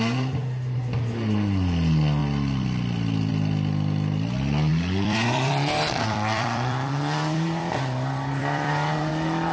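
Rally car engine revving up and down at the start line, then the car launches hard about four and a half seconds in with a burst of tyre noise. The engine then climbs through the gears as it pulls away, its pitch dropping sharply at two upshifts.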